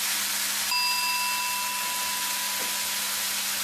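Pork and kimchi sizzling steadily in a frying pan. About a second in, a single metallic ding rings out and fades over a second or so.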